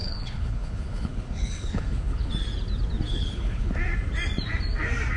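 Waterfowl calling: a string of short calls, busiest near the end, over a steady low rumble.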